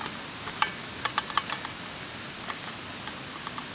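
Light metal clinks and taps of a bread pan knocking against the aluminium pot it sits in, as dough is pressed into the pan by hand. There is a quick run of clicks about a second in and a few scattered taps near the end.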